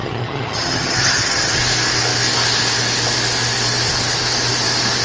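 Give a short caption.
Instant Pot electric pressure cooker's steam release valve venting on quick release after pressure cooking.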